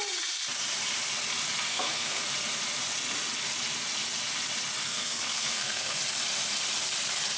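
Beef steaks sizzling steadily as they fry in a hot, oiled nonstick frying pan.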